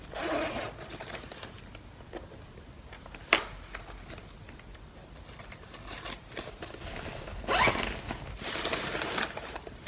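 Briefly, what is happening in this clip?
Fabric makeup bag being handled: irregular rustling of the cloth and lining, with clicks and taps of makeup brushes and cosmetics as they are packed into it and the bag is gathered up.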